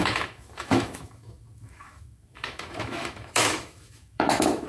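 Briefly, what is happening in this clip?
Handling of an embroidery machine's plastic housing during screwdriver work: irregular clicking, rattling and scraping of plastic and metal on a wooden bench.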